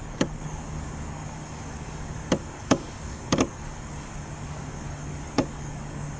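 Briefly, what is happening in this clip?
A handful of sharp, scattered knocks and taps.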